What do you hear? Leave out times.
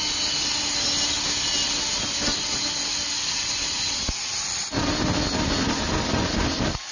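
Angle grinder with a thin abrasive cut-off disc spinning up with a rising whine and cutting into a rusty steel bar, a loud, steady hissing grind.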